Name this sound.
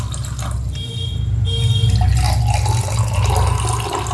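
pouring water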